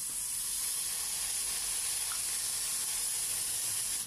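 Aerosol can of Figaro shaving foam spraying in one steady, unbroken hiss as foam is let out in ribbons; the can is nearly emptied by it.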